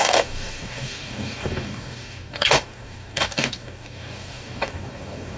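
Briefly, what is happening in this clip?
Small objects being picked up off a cluttered desk and set down again: scattered taps, clicks and knocks of plastic and hard items.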